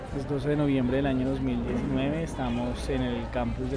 a, Dg., Bogotá, Colombia - Plazoleta interior Uniminuto
Interior de Uniminuto Sede principal - Una tarde de noviembre de 2019
Distrito Capital, Colombia, 12 November 2019